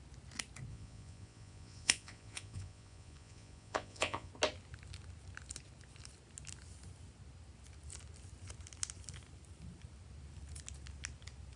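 Scissors snipping the tip off a plastic piping bag, then scattered clicks and crinkles of the plastic bag being squeezed and handled. The loudest snap comes about one and a half seconds in, with a quick run of sharp clicks around three and a half to four and a half seconds in.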